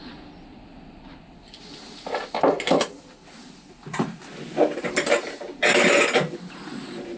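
Hard objects being handled on a workbench: a run of clinks and knocks, with the loudest clatter about five and a half seconds in.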